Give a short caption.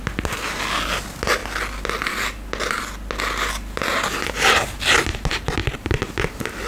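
Denim jeans rubbed and folded close to the microphone.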